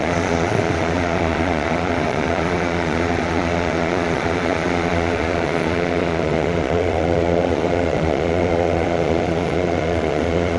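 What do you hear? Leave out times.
Mercedes-Benz O500U city bus heard from inside the passenger cabin: the engine running steadily with an even low hum and cabin rattle while the bus stands still.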